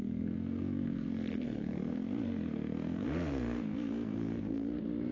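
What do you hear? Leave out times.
Off-road dirt bike engine running under the rider, its pitch rising and falling with the throttle.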